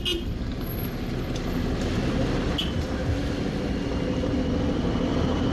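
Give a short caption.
Slow traffic on a flooded, potholed gravel road: car engines running at low speed with tyres through water and gravel, and a few short car-horn toots.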